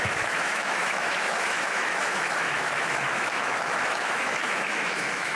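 Audience applauding steadily, starting to die down at the very end.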